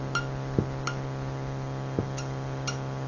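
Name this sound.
marker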